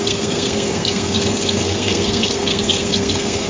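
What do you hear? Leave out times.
Hot oil in a wok sizzling and crackling steadily as fritters deep-fry, with a dense patter of small pops.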